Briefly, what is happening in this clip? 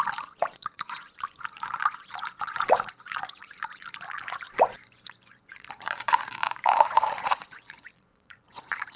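Water dripping and plopping in irregular drops.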